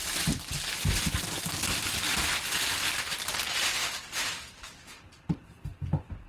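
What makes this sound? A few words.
plastic wrapping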